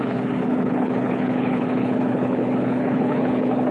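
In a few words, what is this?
train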